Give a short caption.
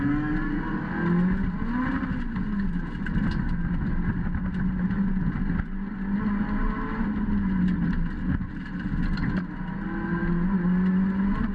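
Lotus Exige rallycross car's engine heard from inside the cockpit at racing pace. It revs up and drops back sharply several times as it shifts gear, over a steady rush of tyre and road noise, with a few sharp clicks.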